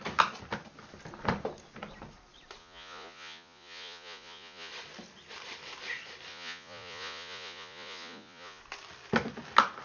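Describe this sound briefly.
Plastic quail feeder knocking and clattering as it is handled.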